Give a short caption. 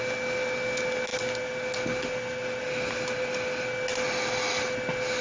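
Scattered light clicks and taps of hard plastic RC-car parts, a chassis brace and wheelie bar, being handled and fastened by hand, over a faint steady hum.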